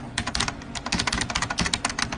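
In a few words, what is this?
clicking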